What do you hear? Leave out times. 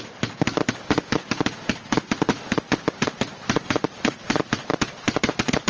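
Fireworks going off.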